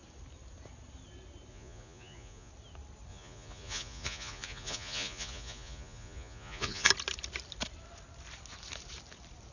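Dry leaves and twigs rustling and crackling as the ground litter is stirred and handled, irregular from about four seconds in, with a louder burst of crackling clatter about seven seconds in.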